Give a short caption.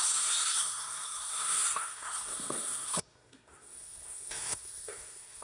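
Dental suction hose hissing at the patient's mouth.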